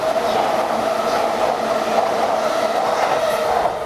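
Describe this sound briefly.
Electric commuter trains at a station platform.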